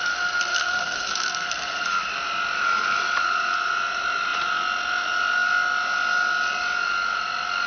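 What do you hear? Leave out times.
Tineco A11 Master cordless stick vacuum running with a steady whine while it sucks up grass and leaves from a wood floor.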